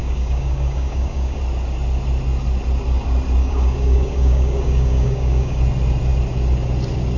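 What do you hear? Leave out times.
Car on the road: a steady low rumble of engine and road noise with a faint engine hum.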